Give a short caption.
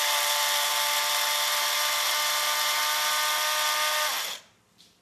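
Electric blade coffee grinder grinding whole coffee beans while its lid button is held down.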